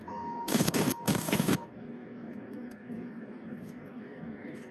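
Electrosurgical unit (electric scalpel) in coagulation mode at setting 15: its steady activation tone sounds for about a second and a half while the electrode sparks against the simulated tissue in two loud crackling bursts, even at this coagulation setting.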